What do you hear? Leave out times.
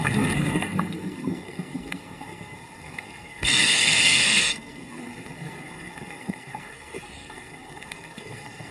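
A scuba diver breathing through a regulator underwater in a slow, regular cycle.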